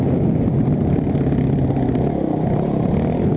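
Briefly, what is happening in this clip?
Off-road dirt bike engine running hard, its pitch rising and falling as the throttle is opened and closed.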